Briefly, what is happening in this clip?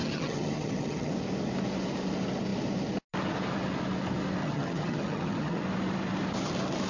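Steady outdoor storm ambience of wind and rain over wet pavement, with a constant low hum underneath.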